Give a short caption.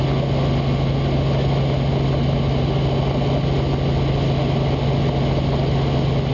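Robinson R44 Raven II helicopter in level flight, heard inside the cabin: a steady, loud drone of its six-cylinder Lycoming IO-540 engine and rotors with a strong low hum that never changes.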